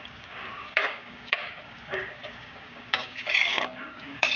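A metal spatula scraping and knocking against a metal wok as ground pork and diced potatoes in tomato sauce are stirred: about six sharp scrapes, over a low steady sizzle.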